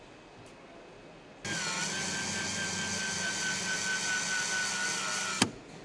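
Handheld power tool motor running at a steady whine for about four seconds, starting suddenly about one and a half seconds in and cutting off with a click near the end.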